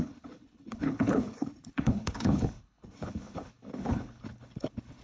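A cardboard gift box being handled and opened, with a string of irregular knocks and thuds, the loudest about two seconds in.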